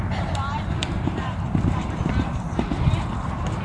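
Hoofbeats of a horse cantering on loose arena dirt, a rhythm of low thuds.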